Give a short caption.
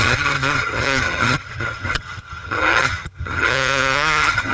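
KTM 250 XC two-stroke dirt bike engine revving hard under racing, its pitch climbing and dropping over and over as the rider accelerates, shifts and backs off, with scattered knocks.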